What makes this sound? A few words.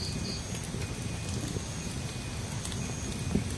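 fire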